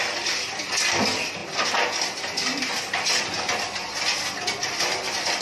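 Wooden spoon stirring water in a stainless steel pot to dissolve sugar, with a few scattered knocks of the spoon against the pot.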